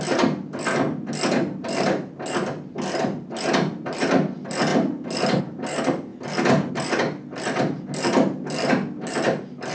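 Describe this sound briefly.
Half-inch ratchet worked in steady back-and-forth strokes.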